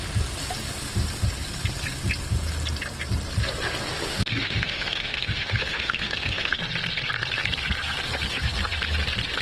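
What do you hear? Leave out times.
Hot oil sizzling and crackling in a steel wok as battered pieces of rat meat deep-fry.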